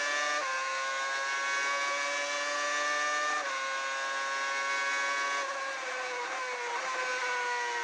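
Red Bull RB6 Formula 1 car's 2.4-litre Renault V8 running at high revs with a high-pitched note. Its pitch dips briefly at two quick gear changes, about a half and three and a half seconds in, then falls steadily over the last few seconds as the car slows.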